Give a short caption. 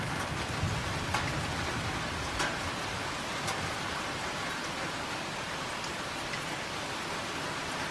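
Steady rain falling, an even hiss.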